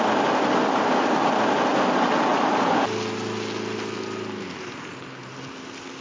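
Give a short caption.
Jeep Cherokee SUV on the move.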